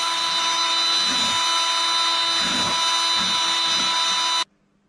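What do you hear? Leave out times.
Cordless drill running at a steady speed, driving a hook paddle mixer that stirs epoxy resin in a plastic bucket.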